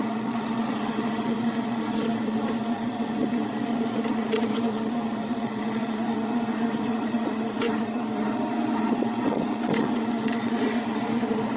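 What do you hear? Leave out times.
A steady machine hum, one unchanging pitch with overtones, with a few light clicks and taps of small metal tools being handled on a workbench.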